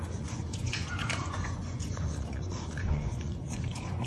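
A Maltese dog chewing dog food taken from the hand, with a few sharp crunches over a low steady hum.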